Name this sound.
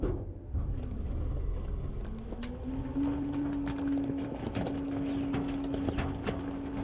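garbage truck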